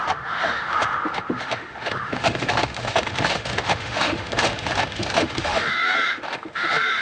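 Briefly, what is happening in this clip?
Hooves of a horse pulling a four-wheeled carriage clop on the road.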